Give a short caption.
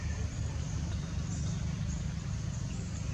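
Outdoor ambience.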